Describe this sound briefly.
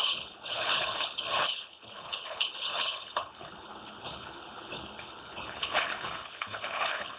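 Dry penne frying in oil, stirred with a silicone spatula in a metal pot: the pasta pieces rattle and scrape against the pot in repeated bursts.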